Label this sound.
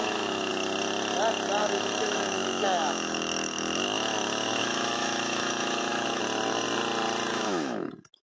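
chainsaw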